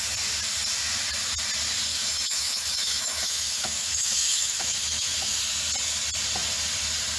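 Concrete pump trucks and a transit mixer running during a concrete pour: a steady, even hiss of machinery noise with a low engine hum underneath and a few faint clicks.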